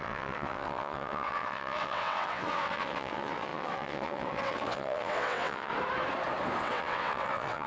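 A car's tyres screeching in a long, continuous skid as a sedan drifts sideways on asphalt. The squeal wavers in pitch but stays steady in loudness.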